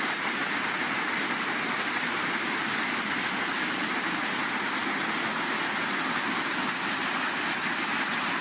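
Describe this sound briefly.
Steady rushing of a dam's discharge jet: water blasting from an outlet and crashing into the river below.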